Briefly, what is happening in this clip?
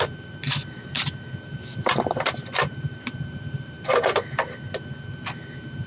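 Plastic Lego pieces clicking and knocking as they are handled and set in place: a string of short, sharp clicks at irregular intervals, some in quick pairs.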